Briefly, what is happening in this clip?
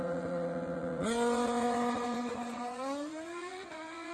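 Drag-racing sport motorcycle held at steady revs on the starting line.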